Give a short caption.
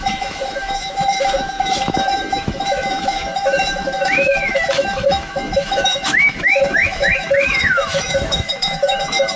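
Bells on a herd of goats ringing continuously as the animals move about.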